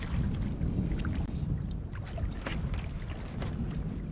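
Wind buffeting the microphone in a small open boat on choppy sea: a steady low rumble, with scattered faint clicks and ticks over it.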